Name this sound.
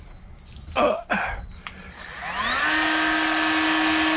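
power drill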